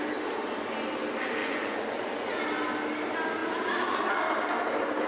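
Indistinct voices over a steady, noisy din with a faint low hum.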